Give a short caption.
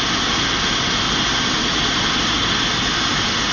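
Airliner cabin noise during descent: the steady drone of the engines and rushing air, with a steady high whine over a low rumble, unchanging throughout.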